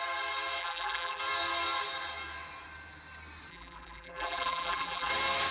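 Locomotive air horn sounding for a grade crossing as the train approaches. One long blast fades out about halfway through, then a second, louder blast starts suddenly near the end, over the low rumble of the oncoming locomotive.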